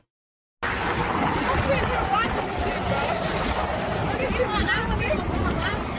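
Sound cuts to silence for about half a second, then highway traffic noise comes in with indistinct voices talking over it.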